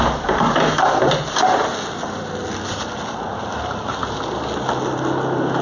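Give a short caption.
Plastic bags crinkling and rustling close to the microphone as they are handled, with sharp crackles throughout.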